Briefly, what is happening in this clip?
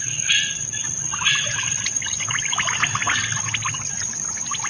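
Night insect chorus in a tropical swamp.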